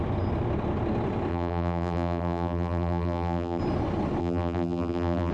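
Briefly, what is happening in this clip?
Caterpillar C13 ACERT diesel engine of a 2009 NABI 40-ft transit bus idling steadily, with the engine cooling fans running.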